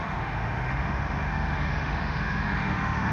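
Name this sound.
crossing bell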